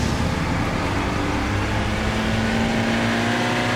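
Toyota Hilux pickup's engine running as the truck crawls over soft, muddy ground, its note rising slowly.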